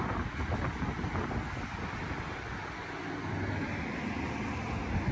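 Road traffic on a multi-lane street, with cars passing by.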